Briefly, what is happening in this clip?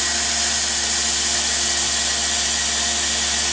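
Tormach PCNC 1100 CNC mill slotting 6061 aluminum with a quarter-inch four-flute roughing end mill at 5,100 RPM and 35 inches a minute: a steady machining drone with the hiss of high-pressure coolant spray.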